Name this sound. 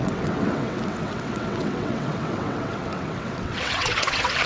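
pouring water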